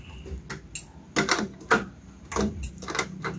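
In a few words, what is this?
wrench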